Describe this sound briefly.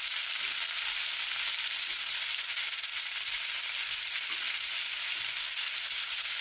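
Lechon rolls shallow-frying in hot oil in a nonstick pan: a steady sizzling hiss of oil with fine crackling pops.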